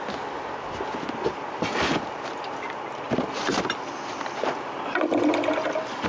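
A cardboard box being handled and lifted off, with rustling and scraping cardboard, then a louder knock with a brief ring about four and a half seconds in.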